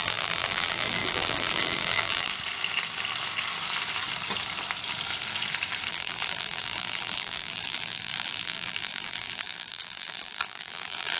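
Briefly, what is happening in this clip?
Food frying in a pan with a steady sizzle, and a few light clicks of a utensil against the pan.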